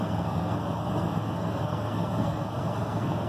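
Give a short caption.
A pickup truck heard from inside its cab: a fairly quiet low vehicle hum while parked.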